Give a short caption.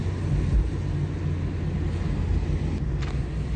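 Car engine and road noise heard from inside the moving car on a rain-wet street, a steady low hum whose pitch rises several times as the car speeds up.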